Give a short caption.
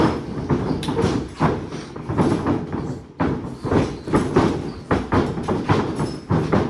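Feet pounding and running across a wrestling ring's mat, many heavy thuds in quick succession, mixed with the thumps of bodies dropping flat onto the mat during a drop-down, pass-by drill.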